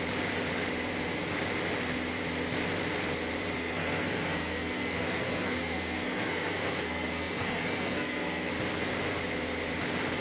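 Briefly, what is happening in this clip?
Cessna 172's piston engine and propeller running steadily in the climb, heard inside the cabin as an even drone. A thin, steady high-pitched whine runs over it.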